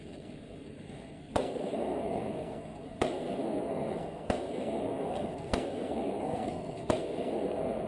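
Six gunshots from other lanes of an indoor shooting range, spaced irregularly about one to two seconds apart, each echoing and dying away slowly in the range.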